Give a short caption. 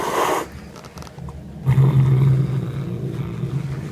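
Domestic cat growling low and steadily over a caught mouse, the growl of a cat guarding its prey.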